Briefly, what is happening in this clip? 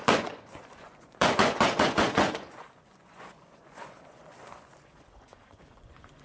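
Rapid strings of gunshots from a competition shooter engaging targets on a three-gun stage. The shots come in quick clusters of several.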